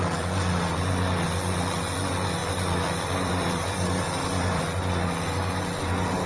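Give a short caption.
Stihl pressure washer running steadily, its motor and pump humming under the hiss of the water jet striking the patio paving.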